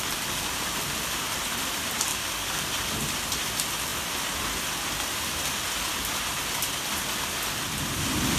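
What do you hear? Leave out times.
Steady heavy rain falling and pattering.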